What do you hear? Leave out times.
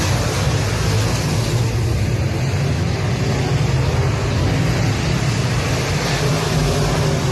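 A pack of semi late model dirt race cars running around the track, their V8 engines making loud, steady, overlapping engine noise.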